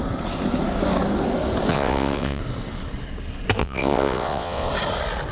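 Skateboard wheels rolling and carving on a concrete bowl, a steady rumble, with one sharp clack a little under four seconds in.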